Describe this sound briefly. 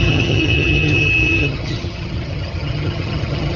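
Road traffic: motor scooters passing with a steady low engine rumble.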